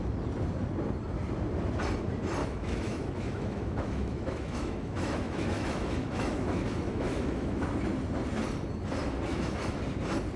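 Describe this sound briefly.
R62A subway train running over an elevated steel structure.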